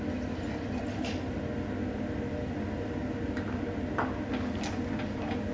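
Steady low hum of lab equipment, with a few faint clicks and taps scattered through as beakers and hotplate stirrers are handled on the bench.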